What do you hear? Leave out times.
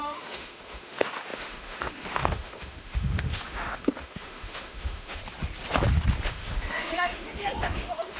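A horse walking on a forest track, its hooves clopping and scuffing through dry fallen leaves in an uneven run of small ticks and crunches.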